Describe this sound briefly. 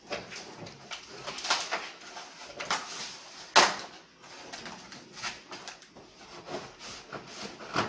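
Large cardboard TV box being handled and opened: cardboard scraping and rubbing.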